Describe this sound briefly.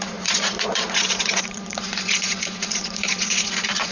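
Irregular small clicks, clinks and rustles of hands working wires and small parts into a robot chassis on a workbench, over a faint steady low hum.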